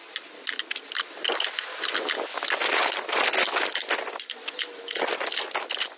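Metal and wooden-handled hand tools clinking and knocking as they are put one by one into a wooden carpenter's toolbox. The clatter is irregular and busiest around the middle.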